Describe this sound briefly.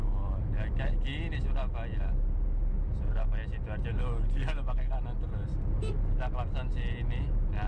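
In-cabin sound of a 2014 Suzuki Karimun Wagon R with its small three-cylinder engine cruising at about 100 km/h in fifth gear: a steady low drone of engine, tyres and wind. Talking comes over it at intervals.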